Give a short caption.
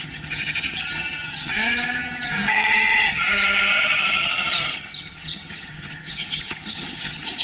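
Sheep bleating.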